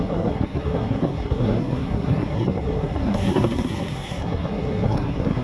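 Wind buffeting the microphone of a road cyclist's camera while riding at about 26 mph: a loud, steady, rumbling rush of air. A brief higher hiss joins it for about a second around three and a half seconds in.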